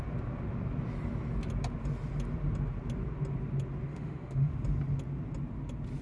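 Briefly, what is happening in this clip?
Engine and tyre noise heard inside the cabin of a moving Honda Civic in traffic.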